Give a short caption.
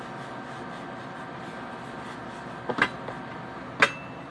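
Hands rolling sourdough pretzel dough into a rope on a granite countertop: soft rubbing with about half a dozen sharp knocks on the counter.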